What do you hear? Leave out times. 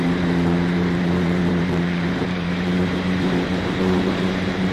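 Engine and propeller of a small powered parachute running steadily in flight, an even drone with a strong low hum, with a rush of wind noise over it.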